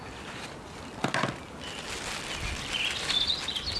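A single sharp knock about a second in, a mobile phone set down on a wooden table, then faint bird chirping near the end.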